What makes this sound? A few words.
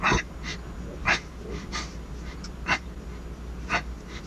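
handling noise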